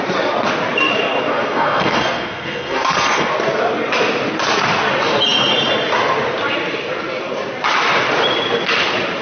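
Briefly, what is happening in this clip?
Badminton rackets cracking against a shuttlecock through a rally, a handful of sharp strokes standing out above the rest, with brief high squeaks of shoes on the court floor. A murmur of indistinct voices echoes through the hall.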